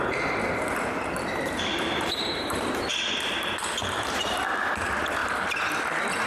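Table tennis rally: the ball clicking off the rackets and the table in a run of short, sharp hits, over the background of a large hall.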